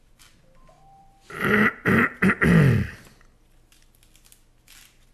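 A man clearing his throat: one rough, rasping burst about one and a half seconds in, lasting a little over a second.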